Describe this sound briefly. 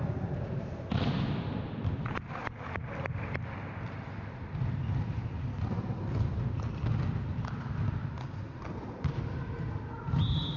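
Volleyball play in a large echoing sports hall.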